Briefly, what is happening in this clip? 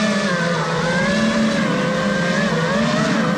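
Brushless motors and 5-inch propellers of an Armattan Rooster FPV quadcopter whining, heard from its onboard camera, the pitch rising and falling continually with the throttle.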